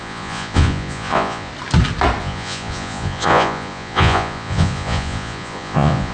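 A horse in its stall pulling at a hay net on the stall wall, making a series of irregular knocks and thumps, about one or two a second.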